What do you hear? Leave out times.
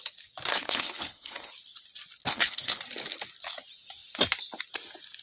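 Dry oil palm fronds and leaf litter rustling and crackling in irregular bursts as they are dragged, broken and stepped on around the trunk base, with a few sharp cracks.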